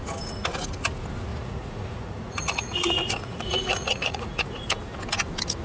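Sharp plastic clicks and small rattles of a handheld plastic remote control being handled and its battery cover taken off, a dozen or so irregular taps with a few brief high metallic rings among them.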